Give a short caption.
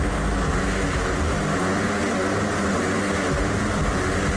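Motorcycle engines running steadily inside a steel mesh globe of death as the riders circle inside it: a continuous engine drone.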